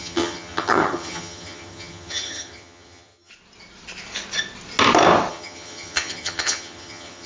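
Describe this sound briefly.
Steel hand tools and brass clock parts clinking as they are handled and set down at the bench: a steel broach in a brass mainspring barrel cap, the barrel arbor, and the steel block the cap rests on. A few sharp, separate metallic clinks.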